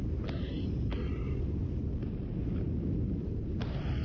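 Loud, steady wind rushing over the camera's microphone in tandem paragliding flight, with a few short clicks over it.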